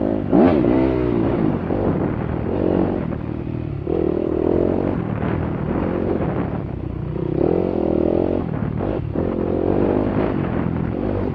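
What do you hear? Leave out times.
Off-road dirt bikes revving through their gears, the engine note climbing and falling again and again as several bikes pass in turn.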